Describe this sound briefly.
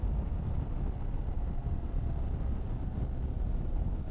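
BMW motorcycle being ridden at road speed: a steady, loud rush of wind on the microphone over the running engine, with a faint engine tone that comes and goes.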